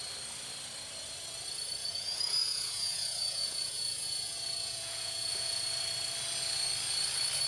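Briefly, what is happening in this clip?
KDS 450 electric RC helicopter in flight: a steady high-pitched whine of motor and rotor that bends up and down in pitch as it moves about.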